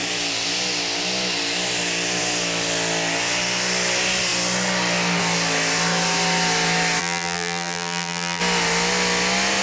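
Modified two-wheel-drive pulling truck engine running at full power as it drags the sled, with a loud high rushing noise over it. The pitch wavers for the first few seconds, then holds steady and edges up before the sound stops abruptly near the end.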